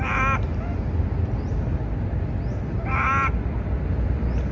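A young long-tailed macaque crying: three short, shrill, wavering cries about two and a half seconds apart.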